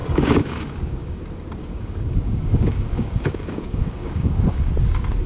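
Wind rumbling on the microphone while a bicycle is ridden along a paved street, with bike rattles and a few sharp clicks.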